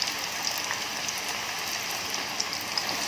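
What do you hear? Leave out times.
Flour-coated chicken leg pieces deep-frying in hot oil: a steady sizzle with scattered crackles and pops.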